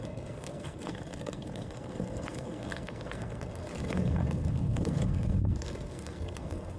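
Dry cement lump crumbling in bare hands: a run of sharp, crunchy crackles as it breaks apart. Between about three and a half and five and a half seconds in it grows louder and deeper as the hands crush the pieces to powder.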